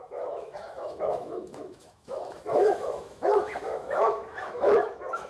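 Boerboel dogs barking repeatedly: a rough, crowded stretch of barking, then from about halfway through single loud barks about one every three-quarters of a second.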